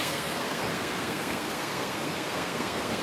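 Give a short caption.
Steady rushing of a snowmelt mountain creek and waterfall.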